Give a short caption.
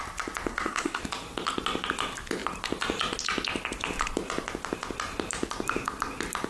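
Rapid ASMR mouth sounds made into a cupped hand close to a microphone.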